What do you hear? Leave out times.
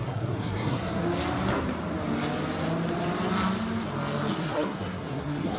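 Race car engines, a Porsche 911 ST and an all-wheel-drive Audi, revving hard on a wet circuit, their pitch rising and falling again and again with throttle and gear changes.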